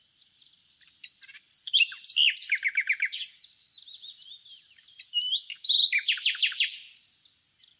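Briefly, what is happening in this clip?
Nightingale singing.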